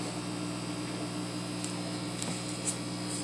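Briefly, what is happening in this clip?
Aquarium equipment running with a steady low electrical hum carrying a few higher overtones, unchanging throughout.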